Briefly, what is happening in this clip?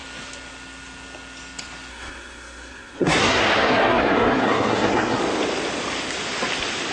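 Small dynamite blast in a bedrock trench, set off to break out fresh sulfide samples. Faint clicks of wire handling over a steady hum.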